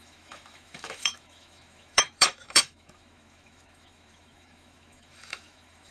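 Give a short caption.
Small hard items clinking on a glass work surface.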